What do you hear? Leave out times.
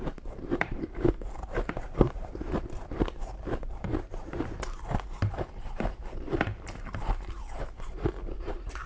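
Shaved ice being bitten and chewed: a dense, irregular run of small crackling crunches.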